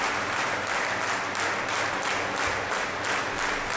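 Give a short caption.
Arena crowd of ice hockey fans applauding the team.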